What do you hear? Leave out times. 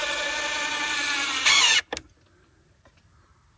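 Cordless drill/driver driving two-inch star-head screws through a cedar shutter board into the house wall.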